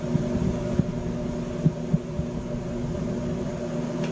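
Steady hum of fans running: a bathroom exhaust fan with a powered flow meter's built-in calibrated fan held against it, zeroing the pressure across the vent to measure the exhaust flow. A few soft knocks from handling the meter.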